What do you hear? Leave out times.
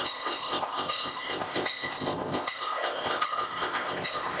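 Steam locomotive whistle, Strasburg Rail Road No. 89, blowing a crossing signal: a long blast, a short one.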